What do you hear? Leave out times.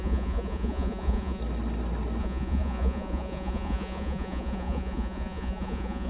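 Automated hydroponic microgreen system running: a steady pump hum with water flowing through the grow trays.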